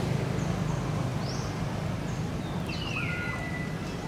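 Outdoor natural ambience with a steady low background hum. About three seconds in comes a single high call that falls in pitch.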